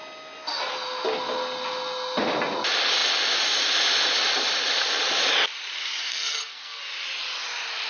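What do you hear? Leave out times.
Small electric-hydraulic crane's pump whining steadily, stepping up in pitch as its valves are worked to lower a steel beam.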